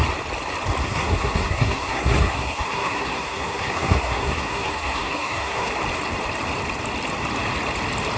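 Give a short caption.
Floodwater rushing over a weir in a steady roar, with gusts of wind buffeting the microphone in irregular low thumps.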